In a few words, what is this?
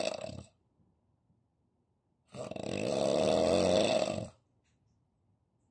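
snoring man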